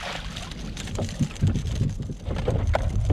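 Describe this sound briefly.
Water splashing and sloshing at the side of a kayak as a hooked fish thrashes at the surface, strongest in a few spells, over a steady low wind rumble on the microphone.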